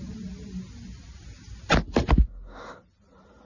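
Three sharp knocks in quick succession about two seconds in, followed by two short breaths over a faint low hum.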